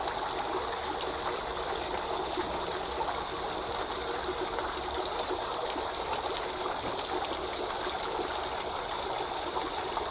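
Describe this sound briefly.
Steady running water, a continuous splashing hiss of water flowing into a garden fish pond.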